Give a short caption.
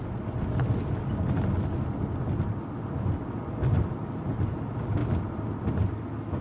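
Car interior rumble while driving: a steady, low drone of engine and road noise heard from inside the cabin, with a few faint ticks.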